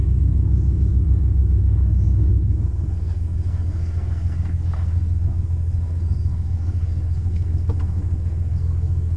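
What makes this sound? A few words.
boat engine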